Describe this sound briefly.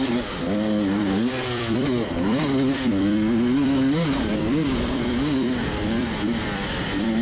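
Two-stroke enduro motorcycle engine revving up and down in quick bursts as it is ridden over a race track.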